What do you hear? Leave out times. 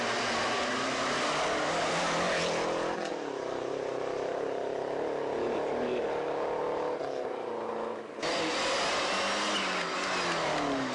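Rally cars passing one after another, engines revving hard and rising and falling in pitch through gear changes.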